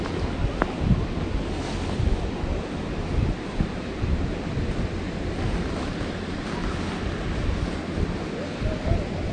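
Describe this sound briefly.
Wind buffeting the microphone of a camera riding a chairlift: a steady rushing noise with irregular low rumbles.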